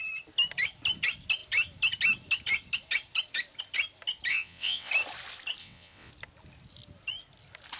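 Rapid run of short, high, rising chirps, about four or five a second, starting about half a second in and thinning out after a short hiss of noise a little past halfway.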